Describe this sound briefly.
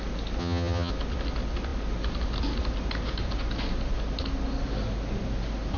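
Typing on a computer keyboard: a quick irregular run of key clicks.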